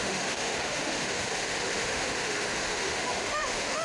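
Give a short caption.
Steady rush of flowing water from a stream and small weir.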